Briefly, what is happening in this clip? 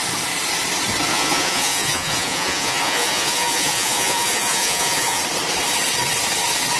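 Wood-Mizer WM4500 industrial band sawmill running: a steady, noisy hiss of machinery that swells and eases a few times.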